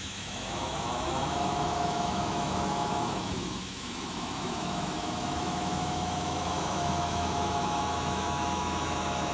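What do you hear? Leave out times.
MultiCam 5000 Series CNC router running a warm-up cycle: the 16 hp Colombo spindle and 10 hp vacuum pump run steadily with a hiss, while the gantry's drive motors whine, the pitch shifting and dipping as moves start and stop.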